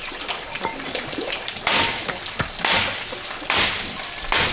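Hammer blows on a bamboo fence rail: five sharp strikes about a second apart, starting about one and a half seconds in, with a few lighter knocks before them.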